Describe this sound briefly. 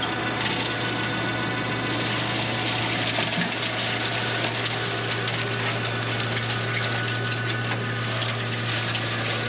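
Tractor-driven flail mower running steadily as it shreds dry grass and brush, over the steady drone of the TYM 574 tractor's diesel engine.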